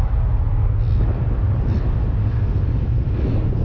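Wind buffeting the phone's microphone: a loud, steady, gusty rumble with no clear pitch.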